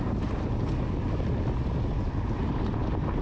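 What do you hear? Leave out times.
Steady wind noise buffeting the microphone of a mountain bike rider's camera while riding.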